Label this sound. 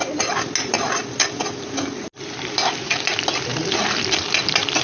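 frying food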